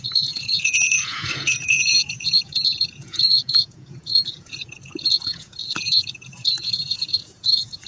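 Small metal falconry bell on a feeding goshawk jingling in short, irregular bursts as the hawk plucks and tears at a partridge kill.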